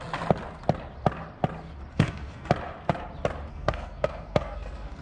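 Skateboard clacking against stone paving tiles during freestyle tricks, the tail and wheels striking the ground in a quick irregular run of sharp knocks, about two or three a second.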